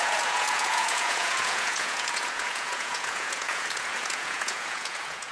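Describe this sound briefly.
Concert audience applauding.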